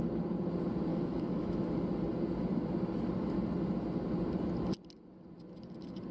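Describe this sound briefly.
Jet airliner cabin noise while taxiing: a steady engine hum and drone.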